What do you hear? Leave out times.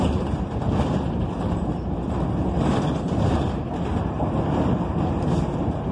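Inside a 2008 NABI 45C articulated transit bus cruising along a street: steady drone of its Cummins Westport ISL G natural-gas engine mixed with road and wind noise.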